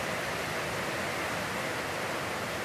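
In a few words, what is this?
rain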